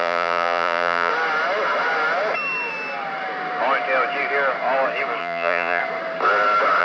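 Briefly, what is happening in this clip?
CB radio receiver hissing with band static.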